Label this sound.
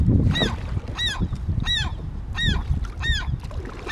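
kayak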